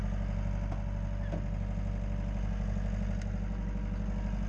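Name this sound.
skid steer engine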